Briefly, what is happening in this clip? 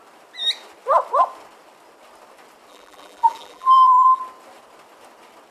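Pied butcherbird singing close by: a run of varied whistled notes, upward and downward slides and short chirps.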